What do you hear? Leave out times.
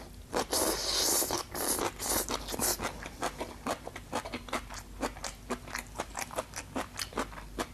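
Close-up eating of grilled skewered food.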